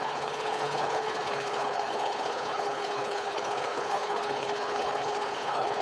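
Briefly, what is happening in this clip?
A machine running steadily: a constant mechanical hum with a steady whine and an even hiss.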